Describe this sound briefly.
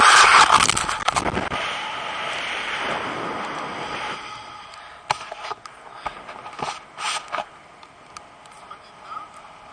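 Wind rushing over an action camera's microphone in tandem paraglider flight.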